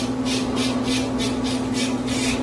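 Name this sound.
razor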